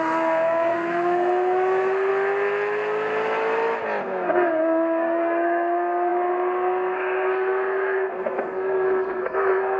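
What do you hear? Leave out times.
Ferrari 348's 3.4-litre V8 engine accelerating hard, its pitch climbing in long pulls broken by sudden drops at gear changes.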